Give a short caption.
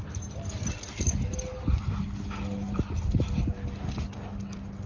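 A Siberian husky and a yellow Labrador puppy playing tug of war over a rope toy: dog sounds with irregular low scuffles and thuds throughout.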